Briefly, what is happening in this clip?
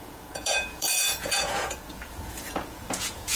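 Cutlery and ceramic plates clinking as fried fish is put onto a bowl of rice.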